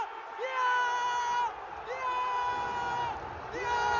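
A man close to the microphone screaming in long held yells, three of them, each about a second long and falling off at the end, over a cheering football stadium crowd celebrating an equalising goal.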